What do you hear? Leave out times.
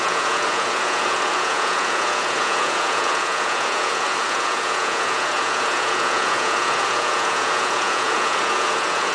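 Steady mechanical whirr that never changes in level, with a faint high whine running through it and no beat or rhythm.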